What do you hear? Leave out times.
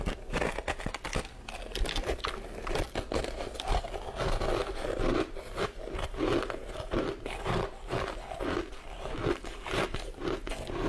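Frosty crystalline ice being bitten and chewed close to the microphone: a dense, continuous run of crisp crunches and crackles, bite after bite.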